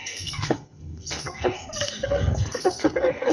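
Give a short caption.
A flock of house sparrows chirping busily, in bursts of overlapping chatter with short pauses between them.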